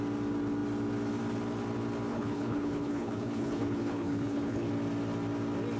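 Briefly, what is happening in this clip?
Honda outboard motor driving a rigid inflatable boat at speed, running loud and steady at an even pitch.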